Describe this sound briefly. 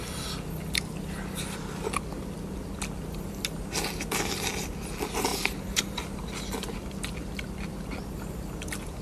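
Close-up eating sounds: chewing with many small wet clicks and lip smacks.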